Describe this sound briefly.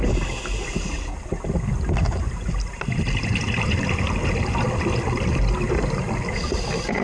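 Underwater sound of a scuba diver breathing through the regulator.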